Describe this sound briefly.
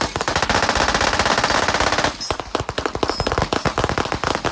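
Massed gunfire from many guns shooting at once along a firing line: a dense, continuous crackle of overlapping rapid shots.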